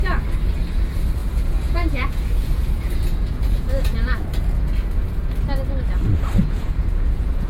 Xinjiangwancheng station, Shanghai - In the subway station entrance
In the subway station entrance, Traffic Sound, Beat sound construction site, Binaural recording, Zoom H6+ Soundman OKM II